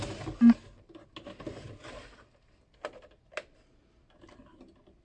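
A plastic Fisher-Price Play Family toy house being handled and turned around on a tabletop. A brushing scrape ends in a sharp knock about half a second in, then two short clicks follow a little past the middle.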